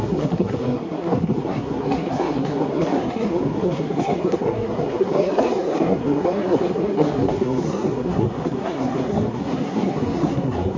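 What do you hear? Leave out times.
Open-air trolley cars of a sightseeing train running on the rails: a steady rumble of wheels on track.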